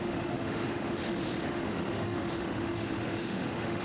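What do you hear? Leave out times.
Double-stack intermodal freight train's well cars rolling past, a steady loud rumble of steel wheels on rail with scattered clicks over the rail joints. A thin, high wheel squeal comes in briefly a few times.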